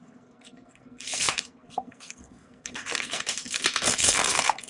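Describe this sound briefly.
Close-miked eating of chocolate biscuits and snack cakes: scattered crunches, chewing and wet mouth clicks.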